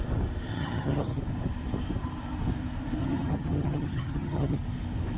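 Steady low rumble of an idling heavy diesel truck engine, with a few faint knocks about a second in as a converter dolly is pushed by hand.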